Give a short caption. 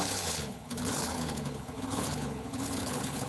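The 283 cubic-inch small-block V8 of a 1957 Corvette drag car at the starting line: it is blipped up and down several times and, between the blips, held at a steady speed for long stretches before launch.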